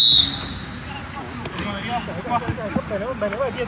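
Referee's pea whistle, one short shrill blast of about half a second, signalling the kickoff from the centre spot. Players shouting follows.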